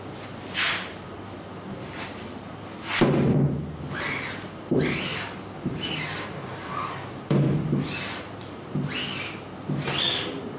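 A rubber squeegee dragged again and again across an inked silk-screen mesh, short scraping strokes about once a second, while the wooden screen frame knocks sharply against the printing table twice, about three and seven seconds in.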